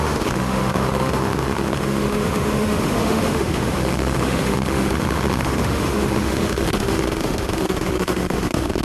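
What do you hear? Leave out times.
Suzuki SV650's V-twin engine running under load at highway speed, its pitch climbing as it accelerates.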